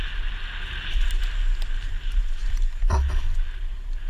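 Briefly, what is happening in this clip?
Wind buffeting a helmet-mounted camera on a downhill mountain bike at speed, with the bike rattling over a dirt trail. Three sharp knocks come from hitting bumps.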